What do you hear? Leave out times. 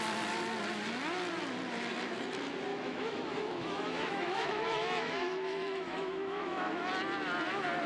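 Several UTV race engines running hard and revving, their overlapping pitches rising and falling continuously as the vehicles race.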